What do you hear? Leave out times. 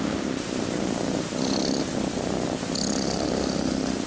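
Kittens purring close up: a steady, very loud purr.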